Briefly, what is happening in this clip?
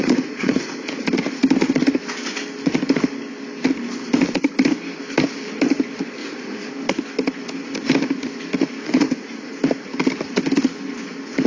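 Computer keyboard typing: quick, irregular keystroke clicks as code is entered, over a low steady hum.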